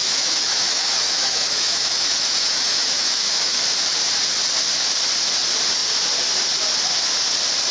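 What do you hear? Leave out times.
Waterfall pouring down a rock face: a loud, steady rush of water with a bright hiss.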